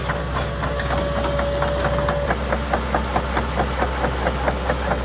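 Tracked excavator's diesel engine idling with a steady low hum and a regular clatter of about five ticks a second. A thin steady whine sounds over it through the first half.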